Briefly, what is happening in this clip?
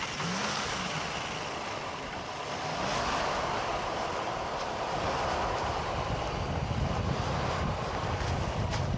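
Pickup truck engines running under load as a Ram pickup tows a stuck pickup out of deep snow on a tow strap.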